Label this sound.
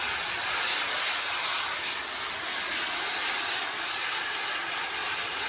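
jet engine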